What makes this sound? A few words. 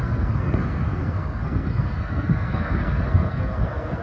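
jet airliner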